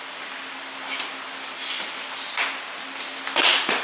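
Karate self-defense techniques being performed: a few short hissing bursts and a sharp tap, then a louder sudden hit near the end.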